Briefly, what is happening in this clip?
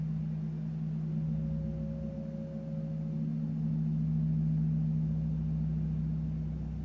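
Large gong played softly with mallets: a low, steady hum that builds gradually louder, with a few brief dips.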